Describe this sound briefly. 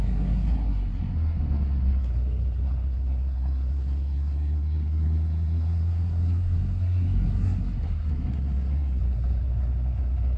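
Steady low rumble of a vehicle ride, heard from inside the cab of a park shuttle on a dirt track.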